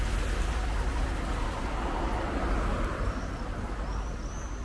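A car driving past on the road, its tyre and engine noise swelling about two seconds in and then fading, over a steady low rumble. A bird chirps twice near the end.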